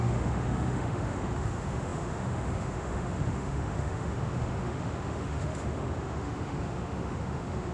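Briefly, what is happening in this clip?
Kerosene-heated Stirling engine fan running, under a steady low rumble of outdoor noise.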